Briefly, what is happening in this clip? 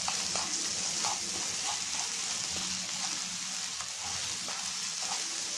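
Cooked rice sizzling in a frying pan as it is stir-fried, a steady hiss, with light scattered clicks of wooden chopsticks tapping and scraping through the rice against the pan.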